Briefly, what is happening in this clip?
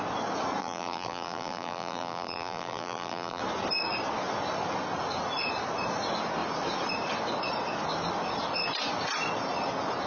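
Steady faint hiss of an outdoor security camera's microphone with scattered short bird chirps.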